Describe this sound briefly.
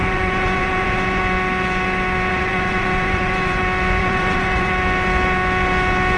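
Motor and propeller of a radio-controlled FPV airplane in flight, heard from its onboard camera: a steady high hum.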